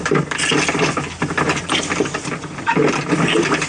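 Ducks dabbling and drinking at a plastic poultry waterer on a straw floor: a rapid, irregular clicking and pattering of bills in water and on straw.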